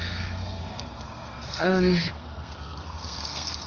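Rustling and crackling of dead leaves, twigs and brush as someone pushes through undergrowth, over a steady low rumble, with a short 'um' about two seconds in.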